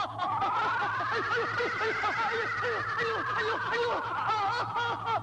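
A fast run of short, pitched chattering calls, about six or seven a second, over a higher tone that rises and then falls. The calls come quicker near the end, with a low steady hum underneath.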